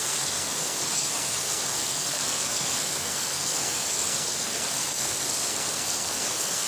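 Steady, even hiss of heavy rain pouring down.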